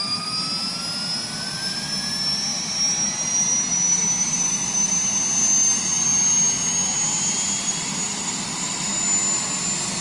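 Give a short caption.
Bell Huey-type helicopter's turbine engine spooling up during startup.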